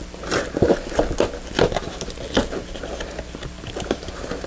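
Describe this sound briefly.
Hands opening a paper envelope tucked into a cardboard pocket: soft paper rustling with a handful of sharp clicks and snaps.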